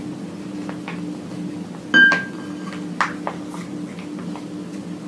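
Condensed-milk pouch handled over a glass bowl: a brief rustle, then one sharp clink with a short ring about two seconds in and a softer click a second later. A low steady hum runs underneath.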